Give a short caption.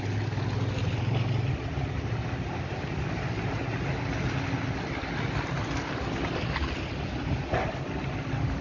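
A vehicle driving slowly over a mud-covered, waterlogged street: tyres swishing through wet mud with an engine running.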